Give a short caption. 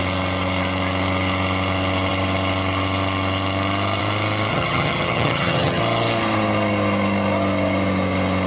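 Portable fire pump's engine running hard and steady, pushing water through the hoses to the nozzles.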